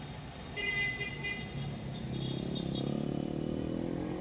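City street traffic heard from inside a slowly moving car, over a steady engine hum. A short horn toot sounds about a second in. Through the second half an engine revs up, rising in pitch and getting louder toward the end.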